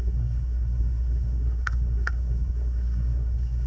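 A small magnetic Phillips screwdriver working the tiny mounting screws of a laptop LCD panel: two sharp clicks about half a second apart near the middle, with faint quick ticking before them and again later. A steady low hum runs underneath.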